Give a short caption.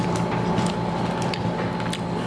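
Crispy fried chicken being torn and eaten close to a clip-on mic: scattered short crackles and clicks over a steady low hum.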